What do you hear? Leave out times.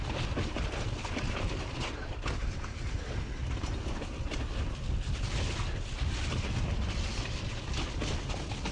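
Hardtail mountain bike descending a rough dirt trail at speed: continuous rattling and clatter from the bike over the bumps, with tyre noise on the dirt and wind rumbling on a chest-mounted camera close to the front wheel.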